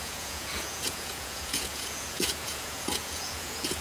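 A metal digging bar jabbing into soil: three dull thuds about 0.7 s apart in the second half, the first the loudest, with faint ticks between.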